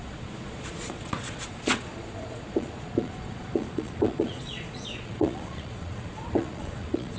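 Marker writing on a whiteboard: a run of faint short taps from the tip, with a few brief squeaks, mostly in the second half.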